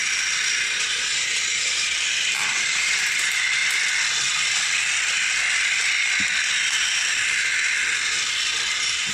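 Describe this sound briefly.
Battery-powered Takara Tomy Plarail toy locomotive running on plastic track: its small geared motor gives a steady high whirring rattle, with a few clicks from the wheels on the rails. The sound grows louder and softer in slow waves.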